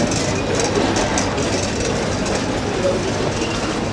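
Wire shopping trolley rolling and rattling over a shop floor, in the steady hubbub of a busy store.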